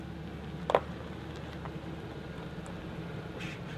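Ford Expedition's V8 engine running at idle as the SUV backs up slowly, with one sharp knock about a second in.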